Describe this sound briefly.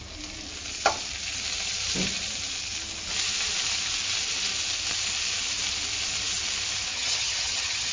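Sliced small onions, garlic and dried red chillies sizzling in oil in a kadai.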